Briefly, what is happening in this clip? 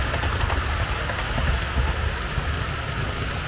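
Märklin H0 model train running on the layout.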